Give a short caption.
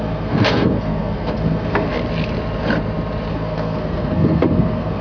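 Heavy truck engine running steadily under load, with a scatter of sharp clicks and knocks.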